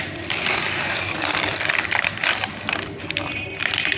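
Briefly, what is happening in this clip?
A mesh net dragged through a pond mat of floating water hyacinth: irregular rustling and crackling of wet plants and stirred water.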